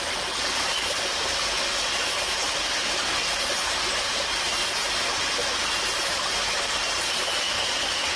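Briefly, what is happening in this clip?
Steady rush of running water.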